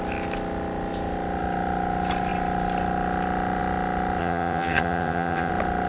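A faint, steady hum held at a fixed pitch, with a couple of faint clicks, one about one and a half seconds in and one about four and a half seconds in.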